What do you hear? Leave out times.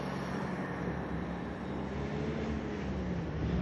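Semi trucks driving past with diesel engines running and air horns sounding in repeated blasts, some held tones sliding in pitch. The sound changes abruptly several times where the recording cuts between passing trucks.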